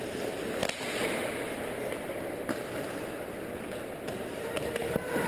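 Ice hockey play on the rink: skates scraping on the ice as a steady noise, broken by sharp cracks of sticks and puck about five times.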